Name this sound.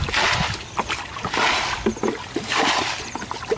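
water splashing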